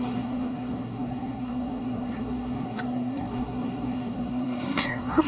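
Steady low electrical hum with faint room noise, and two faint clicks about halfway through. Near the end a brief rustle, and a woman's voice begins.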